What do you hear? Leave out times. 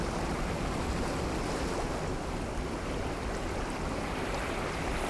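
Heavy wind over a lake shore, with small choppy waves lapping against the stones at the water's edge. The noise is steady and swells a little, with a low rumble of wind on the recorder's built-in microphones.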